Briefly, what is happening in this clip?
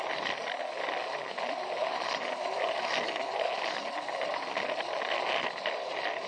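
Battery-powered Plarail toy train running along plastic track, picked up by a camera riding on it: a steady motor-and-gear whir with a dense run of clicks from the wheels on the track.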